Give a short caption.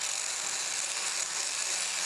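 Motorized equine dental float grinding down horse molar teeth, a steady high grinding whine as sharp enamel points are beveled off.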